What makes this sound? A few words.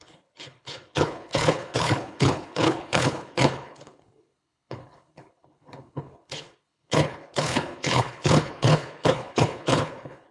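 impact driver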